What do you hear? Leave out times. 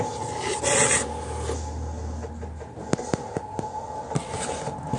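Cardboard rubbing and scraping as a shipping box is opened and the shoebox inside is handled.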